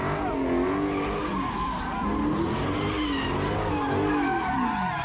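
A car at a street takeover with its engine revs rising and falling over and over while its tyres squeal and skid, as in donuts or a burnout.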